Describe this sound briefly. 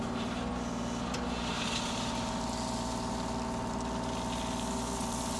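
Engine of a compact landscaping machine running steadily, with several passages of rough scraping and rattling as decorative stone is scooped and loaded.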